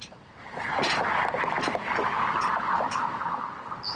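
A car overtaking close by on an urban avenue: its tyre and engine noise swells up about a second in, stays loud for about two and a half seconds, then fades.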